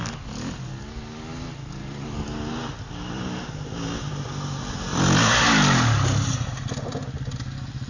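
Enduro motorcycle engine revving up and falling back again and again as the bike is ridden off-road through the gears. It is loudest about five seconds in, where the pitch climbs and drops with a rush of noise as the bike comes close.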